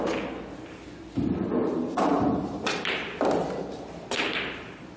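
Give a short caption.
Pool balls and cue on a pool table: cue tips striking the cue ball and balls clacking into one another and the cushions, a series of sharp knocks, each ringing briefly in a large hall.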